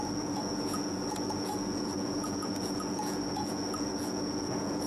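A cat licking a tatami mat: short, faint, scratchy licks of its rough tongue on the woven straw, about two a second, over a steady high-pitched whine and a low hum.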